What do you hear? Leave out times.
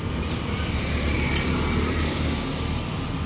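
Road traffic running past as a steady low rumble.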